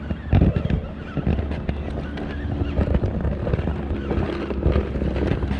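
A small boat's motor humming steadily, with scattered knocks and a loud thump about half a second in.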